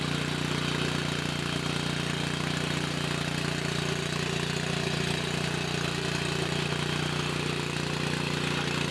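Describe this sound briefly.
Oshima walk-behind mini tiller's small engine running steadily under load while its rotary tines dig into dry soil.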